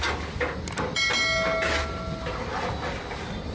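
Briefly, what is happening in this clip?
Plastering trowel tapping and scraping wet cement mortar along the edge of a ceiling beam, a series of irregular short strokes.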